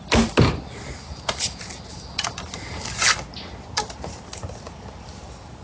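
A traditional longbow shot: a sharp snap of the string on release, then, about a quarter second later, the smack of the arrow striking the target. A few fainter clicks and rustles follow as the next arrow is taken and nocked on the string.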